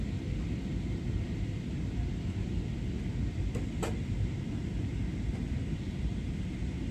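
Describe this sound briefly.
Steady low rumble of a jet airliner's engines and airflow, heard from inside the passenger cabin.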